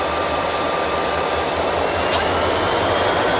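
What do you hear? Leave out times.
Diesel-electric freight locomotives running steadily with a constant whine.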